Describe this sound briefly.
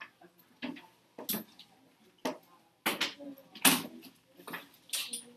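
Irregular sharp knocks, taps and clatter of small hard objects being handled and set down, about a dozen in all, some in quick clusters.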